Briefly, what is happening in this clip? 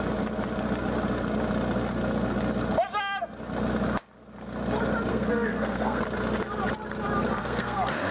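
Portable fire pump's engine running at idle.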